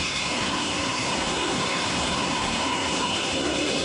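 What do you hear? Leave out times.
Dirt bike engine running on the move, its pitch rising and falling again and again as the rider revs and changes gear.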